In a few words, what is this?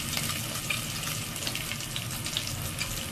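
frying chicken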